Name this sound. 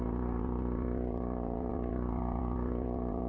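boat engine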